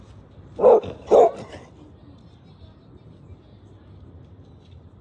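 A small dog barks twice in quick succession, about half a second apart, around a second in.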